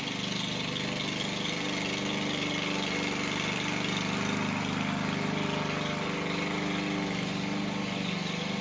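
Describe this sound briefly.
Pull-start gasoline walk-behind lawn mower running steadily while cutting grass, its level rising and falling slightly as it is pushed back and forth.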